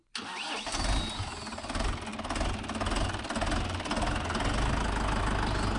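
Mahindra Yuvo Tech+ 585 tractor's diesel engine starting up. It runs unevenly for the first few seconds, then settles into a steady idle about five seconds in.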